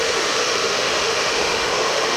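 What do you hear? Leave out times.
Steady rush of air from an electric blower, with a faint motor whine, blowing onto a long grey T-shirt and making it flap.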